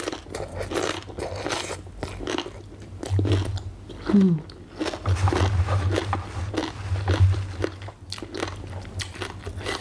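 Close-up chewing and crunching of a mouthful of green papaya salad (som tam), with wet mouth sounds and a brief falling 'mm' from the eater about halfway.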